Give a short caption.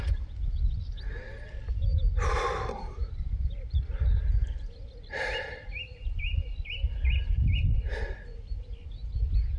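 A hiker breathing hard while climbing a steep hill.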